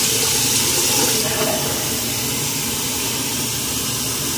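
Hot-water tap running steadily into a sink, slightly louder for the first second or so.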